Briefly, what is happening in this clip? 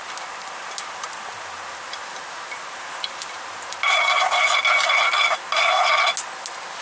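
Scattered light taps and clinks of cooking utensils.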